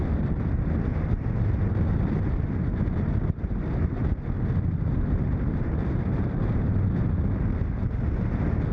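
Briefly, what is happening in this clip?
Steady wind rush buffeting a camera mounted on the outside of a moving 1941 Chevrolet, with the car's running and road noise beneath it at cruising speed.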